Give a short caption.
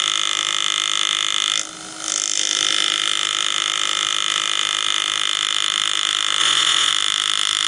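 Pneumatic engraving handpiece (air graver) buzzing steadily as the graver cuts into a coin.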